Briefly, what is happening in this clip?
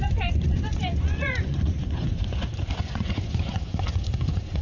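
A horse cantering on soft arena dirt, its hoofbeats over a steady low rumble.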